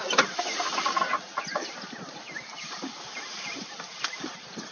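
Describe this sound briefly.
Maasai giraffe browsing a bush: scattered sharp snaps and rustling of twigs and leaves as it strips the branches.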